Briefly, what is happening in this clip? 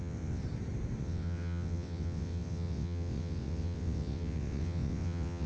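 Outdoor ambience: a steady low rumble.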